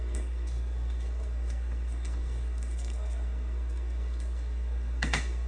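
Steady low electrical hum with scattered light clicks and taps of small objects being handled at a desk, and a sharper pair of clicks near the end.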